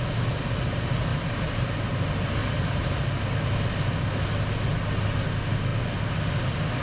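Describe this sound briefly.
River water rushing over a weir and through rocky rapids: a loud, steady rush with a deep low rumble underneath.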